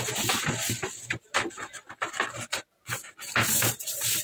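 A large sheet of paper rustling and scraping on the table as hands slide and smooth it flat, in short irregular bursts.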